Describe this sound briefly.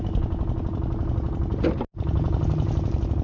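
A motor running steadily, a low rumble with a constant hum.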